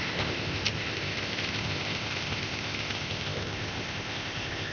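Boom truck's engine running steadily with a low hum, and a brief click about a second in.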